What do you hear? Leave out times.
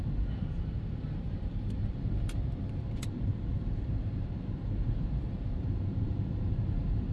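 A car on the move: a steady low rumble of engine and road noise.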